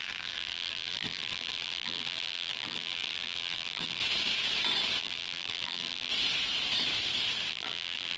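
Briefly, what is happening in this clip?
Bell pepper pieces and garlic sizzling in hot oil in a wok.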